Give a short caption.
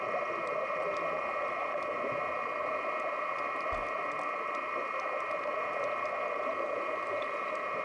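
Underwater ambience: a steady whine of several constant tones.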